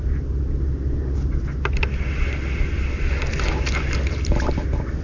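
Light water splashes and small knocks around a fishing kayak over a steady low rumble, with a cluster of clicks and splashing from about two seconds in that is busiest near the end.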